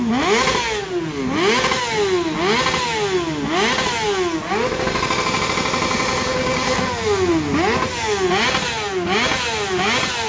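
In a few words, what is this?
motorcycle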